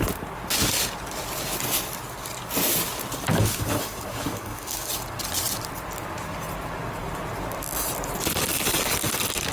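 Rustling and crinkling of packaging as items are handled in a subscription box, in scattered short bursts, with a longer, louder run of plastic-wrapper crinkling near the end as a wrapped makeup sponge is handled.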